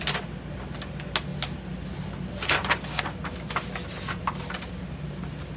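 Paper sublimation transfer being peeled off a freshly pressed glass cutting board: crinkling and rustling in short irregular bursts, with a few light clicks of the glass board being handled.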